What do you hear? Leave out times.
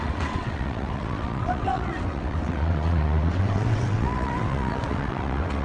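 Busy city street: a steady rumble of road traffic, with passers-by talking.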